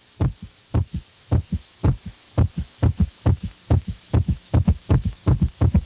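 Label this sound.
heartbeat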